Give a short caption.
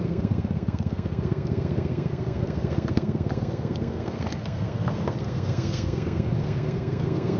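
A motorcycle engine running close by with a rapid, even pulse.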